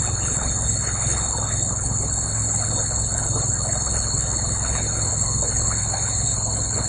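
Steady outdoor ambience: a constant low hum with an even, high-pitched drone above it, unchanging throughout.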